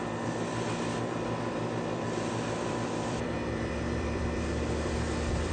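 Garden hose spraying water in a steady hiss that swells and eases every second or so, over a steady hum; a low rumble joins about halfway through.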